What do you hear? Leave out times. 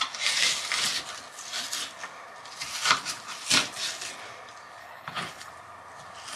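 Kitchen knife slicing a white onion on a plastic cutting board, in several bouts of quick cutting strokes with short pauses between.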